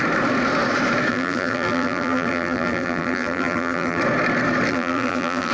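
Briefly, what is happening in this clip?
Steady road and wind noise from riding along a highway shoulder, with a constant droning hum that holds one pitch throughout. Now and then a passing vehicle's hiss swells up and fades.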